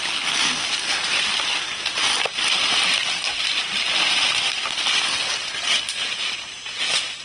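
Dry leaf litter and twigs crackling and rustling as a person crouches and moves through rainforest undergrowth, with a few sharp snaps.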